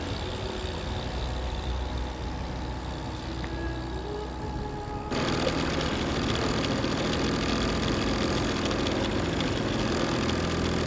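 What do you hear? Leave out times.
Yamaha 20 hp outboard motor running steadily, pushing an inflatable tender along.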